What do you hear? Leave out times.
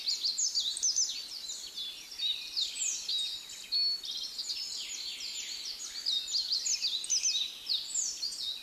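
Dense chorus of many small birds chirping.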